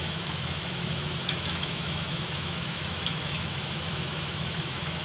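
Hot oil sizzling steadily as tapioca vadais deep-fry in a kadai, with scattered small pops and crackles.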